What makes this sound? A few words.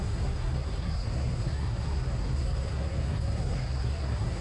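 insects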